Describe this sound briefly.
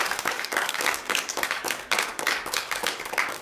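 Audience applauding, many hands clapping in a dense, irregular patter.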